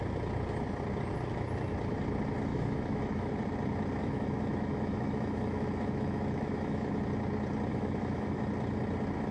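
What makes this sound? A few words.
bus engine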